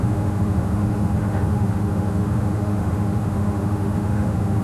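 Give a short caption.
Steady low rumble with a faint constant hum, typical of a safari game-drive vehicle's engine idling.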